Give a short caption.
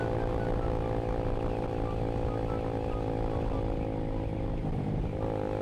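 Motorcycle engine running at a steady cruising speed, heard from the rider's own bike.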